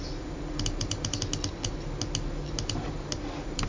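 Sharp clicking at a computer: a quick run of about ten clicks about a second in, then a few scattered single clicks, over a low steady hum.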